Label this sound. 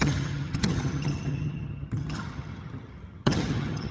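basketball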